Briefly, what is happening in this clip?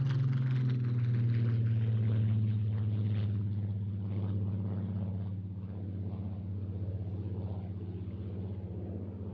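Spitfire Mk XIV's Rolls-Royce Griffon V12 engine running in flight.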